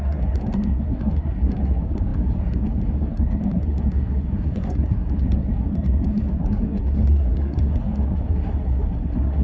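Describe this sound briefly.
Cabin sound of a Plaxton Elite I coach on a Volvo B11RT chassis cruising at steady motorway speed: the even low drone of its rear-mounted straight-six diesel, with tyre and road noise over it.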